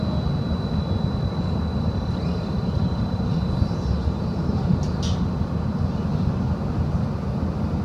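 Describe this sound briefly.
Streetcar running along its rails, heard from inside the car: a steady low rumble.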